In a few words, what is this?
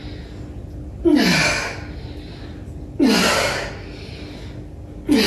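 breathing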